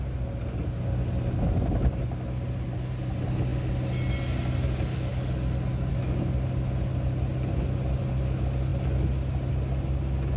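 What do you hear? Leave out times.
Suzuki Carry 1.0's four-cylinder engine running under way, heard from inside the cab.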